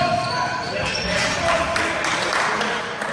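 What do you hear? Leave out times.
Indoor basketball game: a basketball bouncing on the hard court floor, short high squeaks of sneakers, and players' indistinct shouts, all echoing in a large sports hall.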